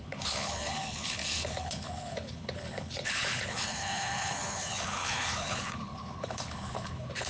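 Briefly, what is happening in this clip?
Yigong remote-control toy excavator's small electric gear motors whining in repeated bursts as the cab swings and the boom moves. Each burst rises in pitch as a motor spins up and falls as it stops.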